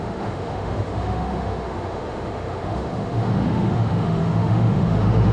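Mercedes-Benz Citaro C2 G articulated bus engine, heard from inside the bus, idling at a stop and then rising in level as the bus pulls away a little over three seconds in.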